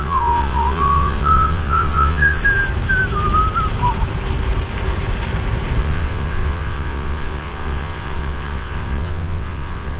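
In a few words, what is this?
whistling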